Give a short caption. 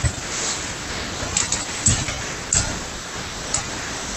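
Scattered, irregular computer mouse and keyboard clicks over a faint steady background, picked up by a hangout microphone.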